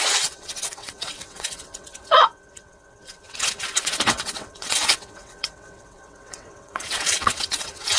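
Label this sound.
plastic wrapper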